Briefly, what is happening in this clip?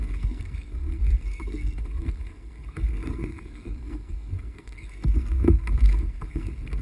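Water slapping and sloshing against an ocean kayak's hull, with wind buffeting the microphone in an uneven low rumble.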